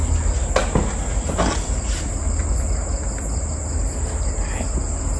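Crickets chirring steadily in one high, unbroken tone over a low hum, with two faint clicks about a half and one and a half seconds in.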